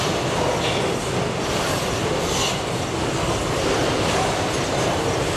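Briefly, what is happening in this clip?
Freight train wagons, hopper cars among them, rolling past close by: a steady wheel-on-rail rumble with scattered clicks as the wheels cross the rail joints.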